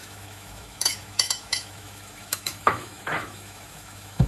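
A plate clinking and tapping against a frying pan as cooked prawns are tipped off it into the sauce: a run of short sharp clicks, then a couple of brief soft scrapes and one low thump near the end.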